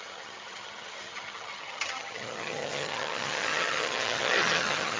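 A car engine, rising in loudness from about two seconds in, with a low hum whose pitch bends near the end as it passes.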